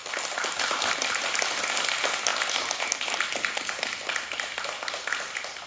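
Applause from a roomful of people: many hands clapping together, starting all at once and dying away near the end.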